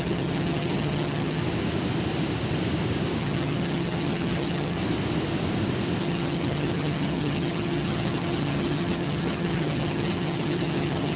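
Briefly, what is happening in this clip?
Steady rush of a heavy flow of river water pouring over a weir and churning at its foot.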